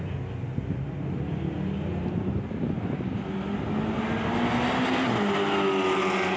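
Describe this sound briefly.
Two high-powered cars racing side by side at full throttle in a roll race, engines running hard.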